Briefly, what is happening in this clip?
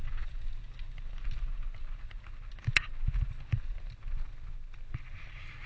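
Off-road enduro motorcycle ridden along a bumpy forest trail: a steady low engine rumble, with frequent sharp knocks and rattles as it goes over roots and bumps.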